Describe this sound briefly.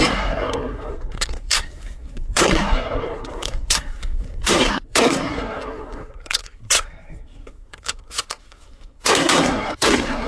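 Gen 1 Beretta 1301 Tactical semi-auto shotgun firing a string of shots, several in quick pairs, each trailed by a long fading echo. Shorter, sharper clicks fall between the shots.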